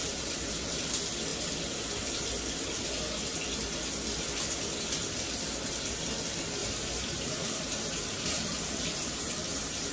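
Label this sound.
water tap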